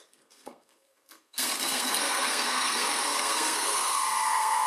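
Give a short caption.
Cordless DeWalt drill spinning a QEP Brutus water-cooled porcelain tile bit through porcelain tile, with a steady high-pitched whine over the grinding.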